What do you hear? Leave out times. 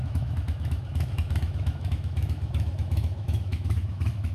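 Harley-Davidson Iron 883's air-cooled V-twin running through a Vance & Hines Short Shots loud aftermarket exhaust.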